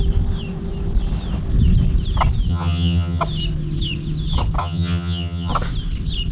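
Chickens calling: a steady string of short, high, falling peeps with occasional lower clucks, over a low rumble.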